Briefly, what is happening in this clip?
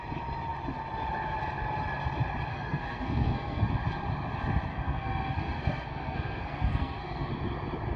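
Twin rear-mounted turbofan engines of a Bombardier CRJ regional jet rolling on the runway: a steady jet whine made of several tones, the main one slowly falling in pitch.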